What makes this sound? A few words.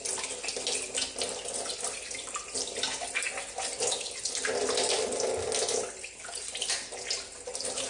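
water tap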